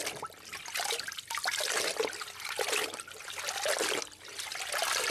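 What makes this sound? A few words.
water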